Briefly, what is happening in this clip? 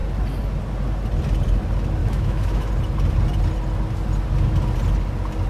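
A bus's engine and tyre noise heard from inside the cabin while driving.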